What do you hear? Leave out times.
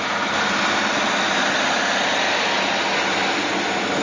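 Class 150 Sprinter diesel multiple unit running past close by, its diesel engines and wheels on the rails growing steadily louder as it comes near.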